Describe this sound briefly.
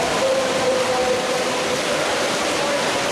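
Steady, loud noise of a water polo match at the pool: crowd and splashing water blending into a constant din, with a few drawn-out shouts over it.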